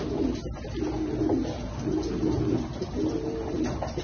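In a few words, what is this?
pigeon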